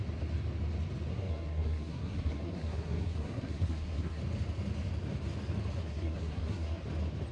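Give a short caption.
Long freight train of covered hopper cars rolling past, a steady rumble of wheels on rail with no break.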